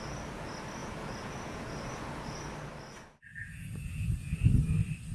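Insects chirping in even pulses, about three a second, over a steady outdoor hiss. The sound cuts out briefly about halfway through, and a lower-pitched insect chirp at a similar rate takes over.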